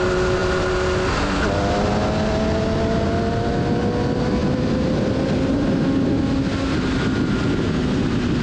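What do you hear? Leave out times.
Sport motorcycle engine running hard at freeway speed.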